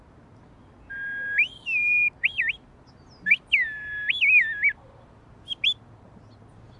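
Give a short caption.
A small handheld whistle blown in a string of short, clear whistled calls, some held on one note and many sliding and warbling like birdsong.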